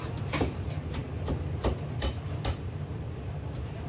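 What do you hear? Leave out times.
Chinese cleaver chopping roast goose on a thick round wooden chopping block.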